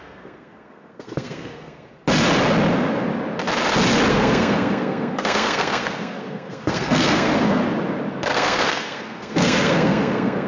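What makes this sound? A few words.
fireworks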